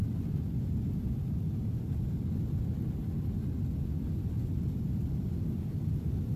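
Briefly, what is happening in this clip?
Cabin noise of a Boeing 767-400ER accelerating down the runway and lifting off: a loud, steady low rumble from the engines at takeoff power and the wheels on the runway.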